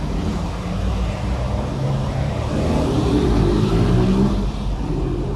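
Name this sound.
car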